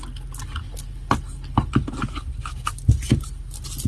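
A flat glue brush dabbing and working Mod Podge into a paper napkin laid over plastic sheeting, making soft, irregular taps and crinkles. A few sharper knocks stand out, the loudest about a second in and two more around three seconds in.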